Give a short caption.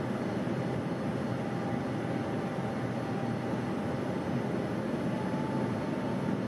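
Steady cabin noise inside a jet airliner on approach to land: an even rush of engine and airflow noise with a faint steady whine above it.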